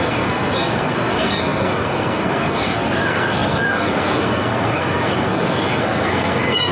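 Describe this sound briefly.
Small birds chirping in short, high calls, in scattered bursts, over a steady rushing background noise.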